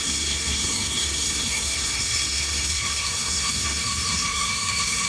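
Run-Chicken T50 automatic coop door opener's small electric gear motor running steadily with an even whir, winding the red sliding door upward to open it.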